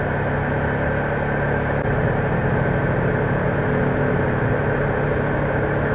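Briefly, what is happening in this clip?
A steady mechanical hum and whir, with a few fixed tones over a low rumble that shifts slightly now and then.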